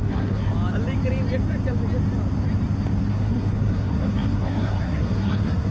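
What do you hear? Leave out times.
A steady low, engine-like hum with a faint mechanical drone runs throughout.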